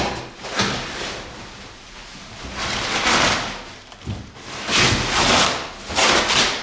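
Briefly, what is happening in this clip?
Cardboard packaging and plastic bubble wrap being pulled, torn and crumpled by hand while a large boxed item is unwrapped.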